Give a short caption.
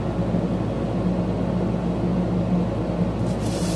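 Steady low hum and hiss of room background.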